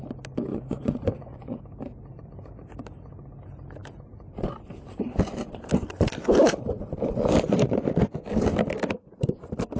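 Cardboard box and clear plastic packaging being handled and opened: scrapes, rustles and small knocks, sparse at first and busier and louder from about four and a half seconds in.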